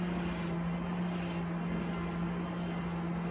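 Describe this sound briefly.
Forge air blower running steadily, feeding air through a duct into a coke-and-anthracite fire, a steady hum; it has been turned down a bit now that the steel is sparkling at welding heat.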